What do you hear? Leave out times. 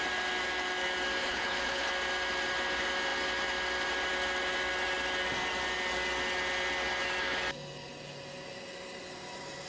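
iRobot Roomba 780 robot vacuum running on carpet: a steady motor and brush whir with several high whining tones held throughout.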